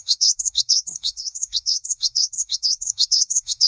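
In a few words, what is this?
tit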